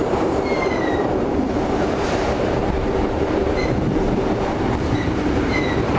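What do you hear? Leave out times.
Fertagus suburban electric train running at speed, heard from inside the passenger car: a steady rumble of wheels on rail with a low, even motor hum.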